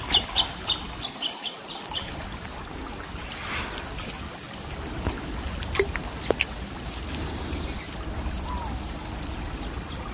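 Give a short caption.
A steady high-pitched drone of insects, over a low rumble.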